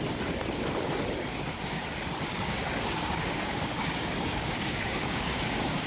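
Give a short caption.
BCNA covered freight wagons rushing past at speed.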